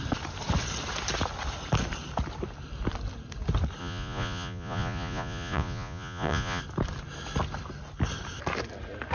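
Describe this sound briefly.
A hiker's boot footsteps on a rocky, gravelly trail.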